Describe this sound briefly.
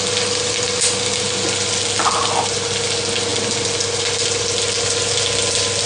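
Chopped onions sizzling steadily in hot oil in a stainless steel pan, with a steady low hum underneath.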